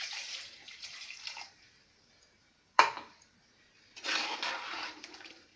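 Water poured into a clay pot of simmering mutton curry, splashing in two pours of a second or two each, with one sharp knock between them.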